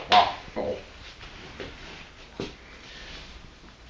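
A disposable plastic syringe being handled: two sharp plastic snaps in the first half second, then a few fainter clicks and a light rustle.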